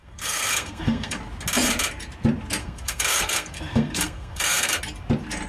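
Socket ratchet wrench clicking in repeated strokes, a little over one a second, as the new leaf-spring shackle bolts are run in.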